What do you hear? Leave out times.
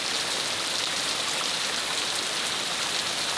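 Heavy rain falling steadily, dense with small sharp ticks of drops striking.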